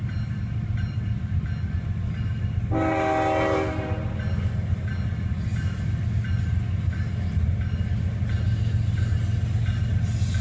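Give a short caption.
CSX freight train's diesel locomotives rumbling steadily, louder as they draw close, with three blasts of the locomotive's air horn.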